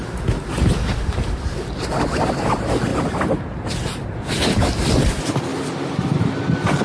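Small dog playing tug and chewing on a sock toy on soft bedding: irregular rustling and scuffling of fabric with a few knocks, and the loudest scuffle about five seconds in.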